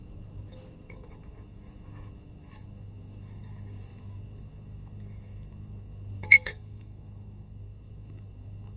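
Threaded black iron pipe fittings being handled, with one sharp double clink of metal on metal a little past two-thirds of the way in, over faint small ticks of handling.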